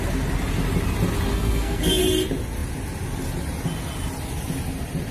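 Road traffic heard from a moving vehicle: a steady low rumble of engines and tyres, with a short vehicle horn toot about one and a half seconds in.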